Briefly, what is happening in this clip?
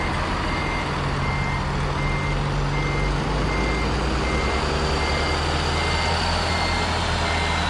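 Truck engine sound running steadily.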